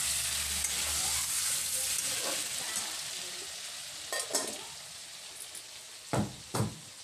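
Paneer cubes frying in oil with turmeric and salt in a kadhai, sizzling steadily while a spatula stirs them. The sizzle fades gradually. There are a couple of knocks about four and a half seconds in, then two thumps near the end.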